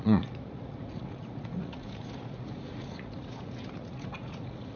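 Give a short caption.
Close-miked eating: quiet biting and chewing of Mexican street corn on the cob.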